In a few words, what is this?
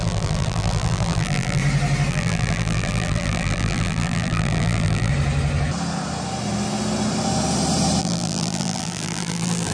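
diesel truck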